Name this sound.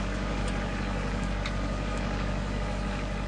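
tractor engine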